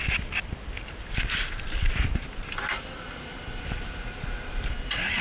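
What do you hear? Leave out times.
Knocks and rustles of a camera being handled, with scattered clicks.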